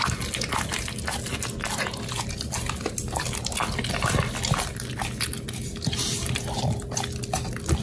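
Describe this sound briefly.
A pit bull biting and chewing a hand-held piece of raw meat.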